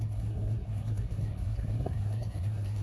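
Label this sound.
car engine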